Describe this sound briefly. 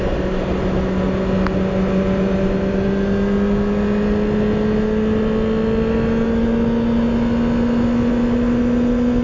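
2024 Kawasaki Ninja ZX-6R's inline-four engine running steadily under way.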